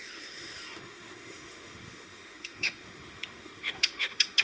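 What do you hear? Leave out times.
Indian ringneck parakeet calling.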